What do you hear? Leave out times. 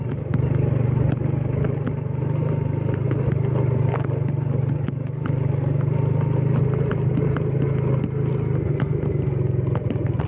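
Old Yamaha Vega underbone motorcycle's four-stroke single-cylinder engine running steadily while riding a bumpy dirt track, with many sharp clicks and rattles from the bike jolting over the rough ground.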